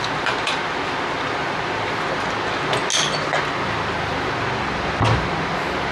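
Light clicks and knocks of plastic pump parts from a Bosch pressure washer being handled during disassembly: a few short clicks in the first half, then one louder knock about four and a half seconds in.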